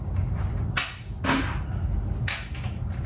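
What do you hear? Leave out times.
Irregular small clicks and knocks of a metal bolt, washers and wing nut being fitted and hand-tightened through the hinged wooden back brace of a wall clock.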